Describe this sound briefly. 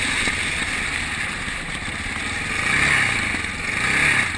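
Yamaha Ténéré motorcycle's single-cylinder engine running steadily under way, with wind rushing over the handlebar-mounted microphone.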